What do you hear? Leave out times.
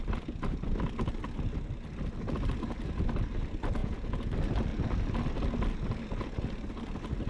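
Mountain bike riding a dirt singletrack: knobby tyres rolling over dirt and dry leaves, with a steady low rumble and frequent small clicks and rattles from the bike as it goes over bumps.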